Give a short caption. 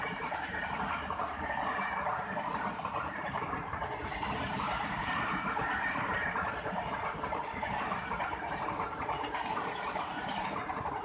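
Pakistan Railways express passenger coaches passing close by at speed: a loud, steady rush and rumble of wheels on the rails.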